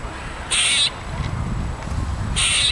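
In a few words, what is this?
squirrel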